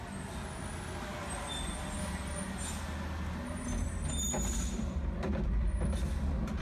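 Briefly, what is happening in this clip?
Organics garbage truck's diesel engine rumbling steadily as it approaches.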